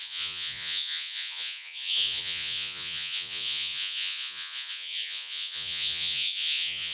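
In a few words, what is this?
budgerigar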